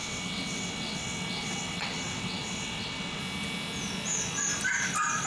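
A run of short, high-pitched animal calls near the end, over a steady low hum, with a single click about two seconds in.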